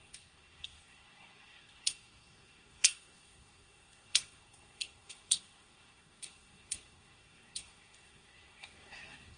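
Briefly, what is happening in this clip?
Sharp metallic clicks of an 1889 Bodeo revolver being reloaded through its loading gate: a live cartridge going back into the cylinder and the cylinder being clicked round. About ten clicks at uneven spacing.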